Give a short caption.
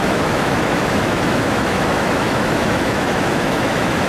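The Rhine Falls.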